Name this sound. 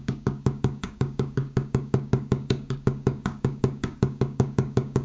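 hammer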